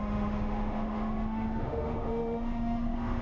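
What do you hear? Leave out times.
In-car sound of a Honda S2000 race car's four-cylinder engine at racing speed over steady wind and road noise.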